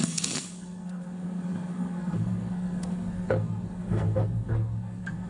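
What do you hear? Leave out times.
MIG welder tack-welding.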